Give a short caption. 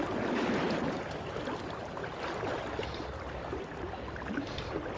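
Shallow, fast river running over a rocky bed: a steady rushing of water.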